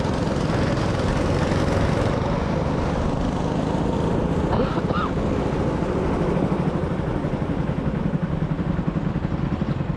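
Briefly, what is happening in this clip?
Go-kart engine running hard under throttle, heard from the driver's seat with the note pulsing fast and even.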